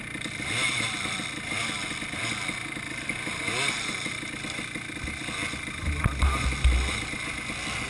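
Dirt bike engine running with revs rising and falling as it rides. There is a sharp knock with a few low thumps about six seconds in, then a steadier, lower engine note near the end.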